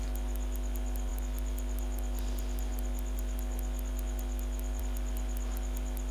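Steady electrical mains hum with several steady tones over it, and a faint rapid ticking of about five ticks a second.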